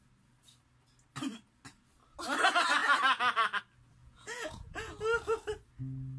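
A man bursting into hearty, coughing laughter in two loud bouts, with others laughing along. Near the end a low acoustic guitar note rings out and slowly fades.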